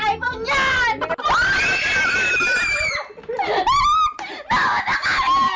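Young women screaming and shrieking in excitement, with one long, high held scream about one and a half seconds in and a few short rising squeals a little after the middle, among loud shouting voices.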